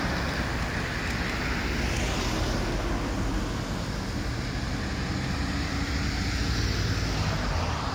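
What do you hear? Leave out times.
Road traffic: cars passing one after another, each swelling and fading.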